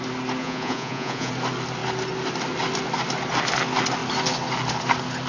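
Hoofbeats of an American Paint Horse mare jogging on a sand arena: a steady run of soft strikes that grows louder as she passes close by, about three and a half to four and a half seconds in.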